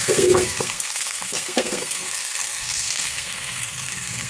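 Sliced ivy gourd sizzling as it fries in oil in a pan, stirred with a wooden spatula that clicks and scrapes against the pan now and then. The sizzle is loudest in the first second.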